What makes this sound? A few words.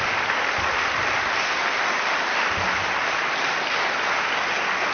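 applause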